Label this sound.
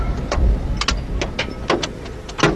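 explosion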